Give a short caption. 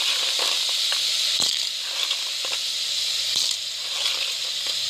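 Sea snails (aninikad) sizzling in a hot pot on a bed of sautéed onion and garlic.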